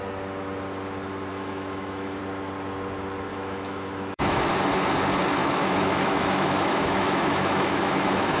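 Refrigeration condensing unit running: a steady electrical hum, then after an abrupt cut about three and a half seconds in, a louder, steady running noise of the compressor and condenser fan.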